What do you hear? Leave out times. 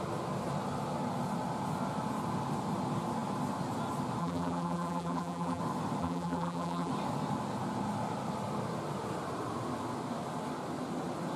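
Tokyo Metro Ginza Line 1000-series subway car running, heard from inside the car, a steady rumble and rattle of wheels and motors.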